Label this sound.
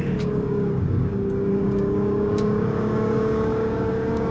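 car engine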